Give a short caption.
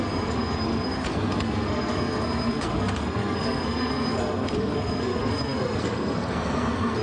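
Machinery of an automated barbari-bread line, a conveyor with a dough-grooving press, running with a steady, loud mechanical din.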